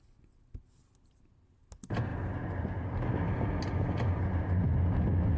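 A faint click about two seconds in, then a steady low rumble with hiss of a vehicle driving: the road noise on the clip's own soundtrack as it plays back, growing slightly louder toward the end.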